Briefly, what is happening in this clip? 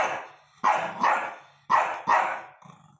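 Shih Tzu barking over and over.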